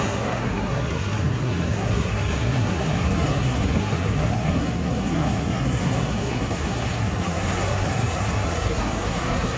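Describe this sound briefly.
Boeing 737-800's CFM56-7B turbofan engines running at taxi power as the airliner rolls past, a steady jet rumble and hiss.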